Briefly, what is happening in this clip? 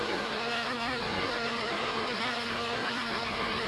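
Motorcycle engine running at a constant motorway cruising speed: a steady, unchanging drone with a few humming tones over constant wind and road rush.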